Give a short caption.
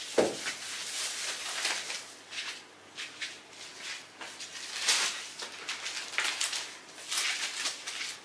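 Plastic carrier bags and fabric totes rustling and crinkling as they are handled and set down on a wooden wardrobe shelf.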